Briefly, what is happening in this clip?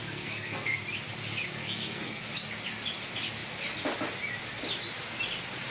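Many small birds chirping over a steady hiss of falling rain.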